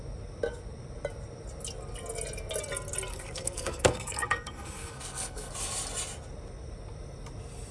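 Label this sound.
pouring liquid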